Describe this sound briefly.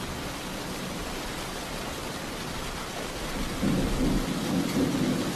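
Steady rain falling, an even hiss.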